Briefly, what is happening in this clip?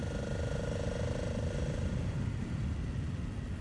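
Honda Transalp 700 V-twin motorcycle engine under way, its revs repeatedly climbing and dropping briefly at gear changes.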